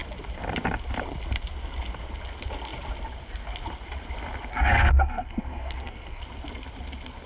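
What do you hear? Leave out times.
Water sloshing and bubbling around an action camera carried by a freediver.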